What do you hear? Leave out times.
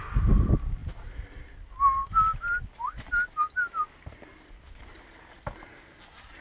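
A quick run of about eight short whistled notes, sliding up and down.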